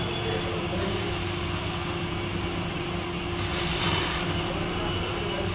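Steady low mechanical hum with a constant tone under it, with a short hiss right at the start and a weaker one about four seconds in.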